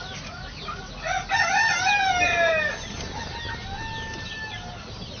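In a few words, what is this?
rooster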